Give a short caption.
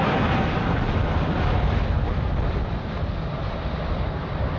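Jet airliner engines running loudly.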